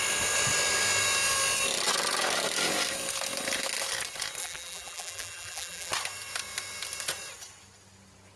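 FM10 Duocut electric log splitter, its 2200-watt motor running as the ram drives a log onto the wedge. The wood cracks and splits with many sharp cracks and splintering, loudest about two seconds in, and the noise drops away near the end.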